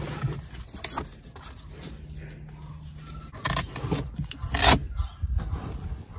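Handling noise as a vanity mirror is strapped onto a car sun visor: elastic straps and plastic rubbing and scraping against the fabric visor, with scattered small clicks. The loudest is a short sharp scrape about four and a half seconds in.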